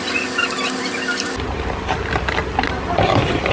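Soft clicks and crinkles of a clear plastic salad bowl and its lid being handled, growing louder and denser in the last second or so.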